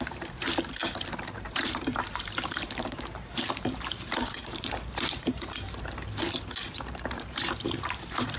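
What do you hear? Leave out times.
Purple slime mixed with small beads being squeezed and kneaded by hand: a steady run of irregular wet squelches and small clicky pops as the beads and slime are pressed.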